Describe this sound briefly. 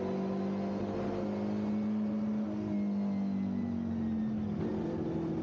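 Four-cylinder engine of a historic Ford Anglia 1200 race car running hard at a steady loudness. Its pitch climbs and falls with the revs and steps sharply a few times at gear changes.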